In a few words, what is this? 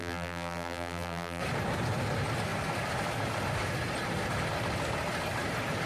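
heavy machinery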